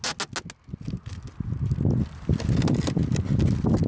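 Packing tape pulled off the roll in a quick run of short crackling rips during the first second, then more intermittent tape crackles over a rough rumble of wind on the microphone as the tape is wrapped around a foam plane's motor mount.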